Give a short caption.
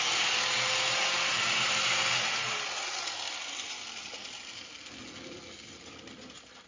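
Angle grinder with a flap disc grinding the bottom edges of a steel Ford 9-inch axle housing, cleaning them up as weld surface, with a steady high motor whine over the grinding.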